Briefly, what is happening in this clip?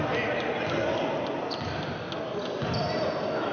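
Basketball being dribbled on a hardwood gym floor during a game, with players' voices calling out indistinctly, all echoing in a large gymnasium.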